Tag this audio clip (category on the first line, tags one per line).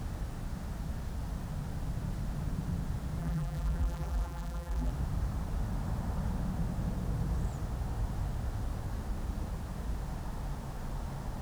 Soundscapes > Nature
alice-holt-forest
artistic-intervention
data-to-sound
modified-soundscape
natural-soundscape
soundscape
weather-data